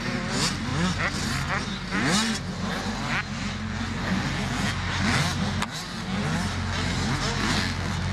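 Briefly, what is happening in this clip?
Motocross dirt bike engines revving, their pitch wavering up and down, over a steady low hum.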